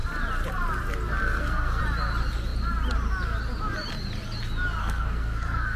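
Many birds calling at once, a dense chatter of short, overlapping calls, over a low steady rumble.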